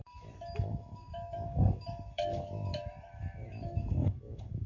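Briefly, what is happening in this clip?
Bells on a herd of yaks clanking and ringing irregularly as the animals move and graze.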